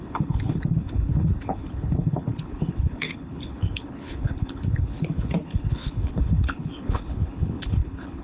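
Close-up eating sounds: chewing with irregular low mouth noises and scattered sharp clicks, along with fingers mixing rice on a metal plate.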